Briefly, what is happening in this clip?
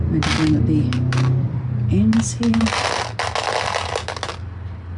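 Crushed mirror glass and glass crystals being scattered by hand onto a resin-coated canvas: intermittent bursts of rustling and small hard pieces landing, with crinkling from their container, over a low hum.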